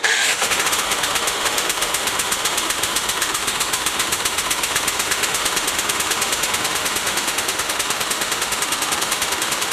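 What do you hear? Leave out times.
MTD riding lawn mower engine cold-starting after sitting since autumn.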